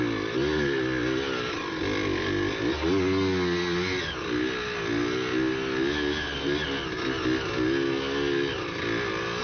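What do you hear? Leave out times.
Off-road motorcycle engine running under constantly changing throttle.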